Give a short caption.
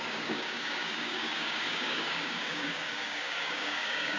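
Rivarossi HO-scale model steam locomotive running on sectional track: the steady whirr and hiss of its motor and wheels rolling on the rails.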